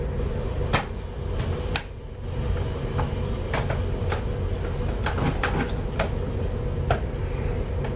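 Parts of a Stihl MS 250 chainsaw clicking and knocking as they are handled and fitted by hand: about a dozen sharp, irregular clicks over a steady hum.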